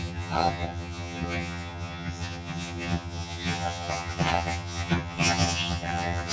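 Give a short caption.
Players' voices calling out over sharp thuds of a soccer ball being kicked and bouncing on a hard court, with scuffing footsteps of running players.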